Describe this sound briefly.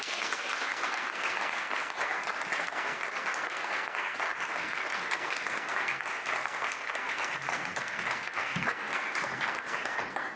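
Audience applauding.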